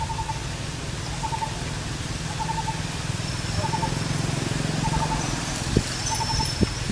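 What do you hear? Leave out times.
A bird calling in the background.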